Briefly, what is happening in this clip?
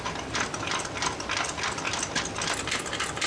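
Homemade electromagnetic single-piston engine running: its coil-driven piston and flywheel clatter in a rapid, even run of clicks.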